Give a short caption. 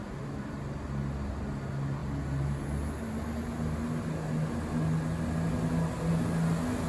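Diesel train engine running, a steady low drone with a hum that shifts in pitch a little and grows gradually louder.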